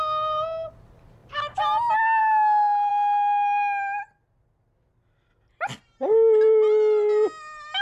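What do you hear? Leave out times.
Chihuahua howling.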